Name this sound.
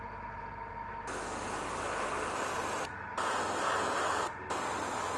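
airbrush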